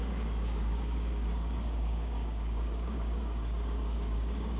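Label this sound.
car engine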